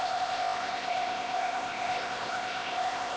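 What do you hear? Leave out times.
Railway level-crossing warning bell ringing steadily.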